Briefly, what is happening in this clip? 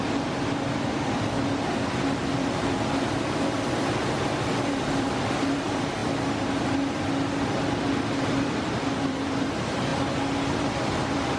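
Manroland Roland 708 eight-colour sheetfed offset press running: a loud, steady mechanical whir with a constant hum that does not change.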